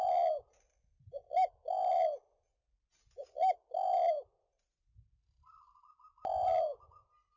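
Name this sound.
dove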